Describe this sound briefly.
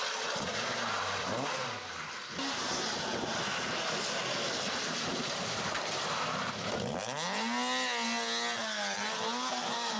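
Rally cars on a soaking wet tarmac road: first a steady hiss of tyres and spray with engine noise underneath.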